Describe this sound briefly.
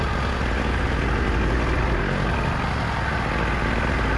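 Allis-Chalmers 712H garden tractor running under load, its rear PTO-driven tiller churning through a leaf pile.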